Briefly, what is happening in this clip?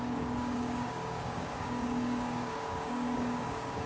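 Twin Tohatsu 250 V6 four-stroke outboards running under way at speed: a steady engine drone with one tone that keeps fading in and out, over the rush of water from the wake.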